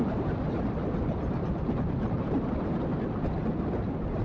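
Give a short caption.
Steady low rumble of a vehicle on the move, tyre, engine and wind noise blended together with no distinct events.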